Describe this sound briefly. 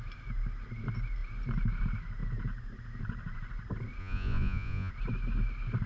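Strong wind buffeting the camera microphone in an uneven low rumble, with choppy water slapping and splashing against the kayak hull. A faint, wavering high whistle sits above it.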